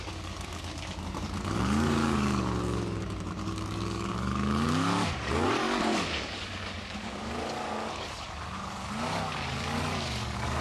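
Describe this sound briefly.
Unlimited-class formula offroad buggy's engine revving hard.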